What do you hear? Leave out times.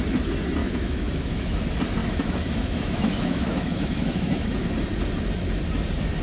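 Freight cars of a CSX mixed freight train rolling past on steel wheels: a steady rumble with clickety-clack as the wheels cross rail joints.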